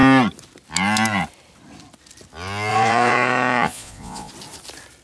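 A cow mooing three times: a call about a second long, a short one, then a longer one about two and a half seconds in. It is a mother cow calling while her newborn calf is handled.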